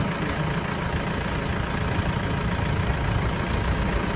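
Safari vehicle's engine running, a steady low rumble.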